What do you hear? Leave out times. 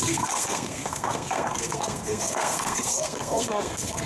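One-wall paddleball rally: a rubber ball repeatedly smacked by paddles and off a concrete wall, making sharp hits that come again and again throughout, with spectators talking.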